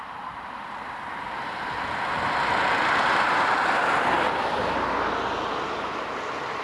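A road vehicle passing close by on a wet lane: tyre hiss and engine swell to a peak about two and a half to three and a half seconds in, then fade away.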